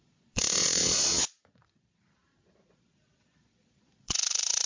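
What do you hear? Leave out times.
Handheld stun gun arcing between its electrodes in loud crackling zaps.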